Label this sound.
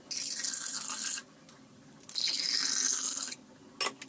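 pouring liquid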